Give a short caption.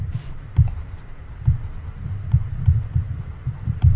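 A stylus writing on a pen tablet: light, irregular clicks and taps with soft low thuds as the pen strikes and moves across the surface.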